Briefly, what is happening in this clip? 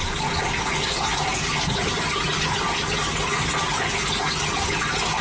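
Steady running water, an even trickling hiss that holds unchanged throughout.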